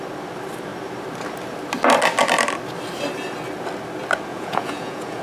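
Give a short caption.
Small hard objects clinking and knocking.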